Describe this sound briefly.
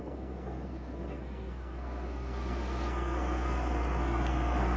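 Ferry's engine running with a steady low rumble under water churning in its wake, with wind buffeting the microphone.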